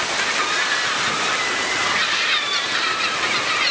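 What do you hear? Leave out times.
A dense chorus of many seabirds calling at once, short cries overlapping without a break, over a faint wash of surf.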